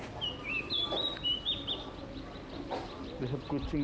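A bird calling: a short run of clear whistled notes that jump up and down in pitch for about a second and a half, starting about half a second in, over faint outdoor background.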